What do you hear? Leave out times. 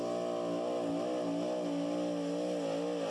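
Modified gas pickup truck's engine at full throttle pulling a weighted sled.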